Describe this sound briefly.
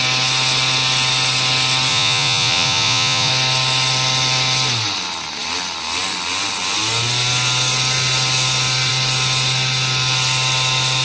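Small two-stroke gas engine of an RC airboat, driving its caged propeller.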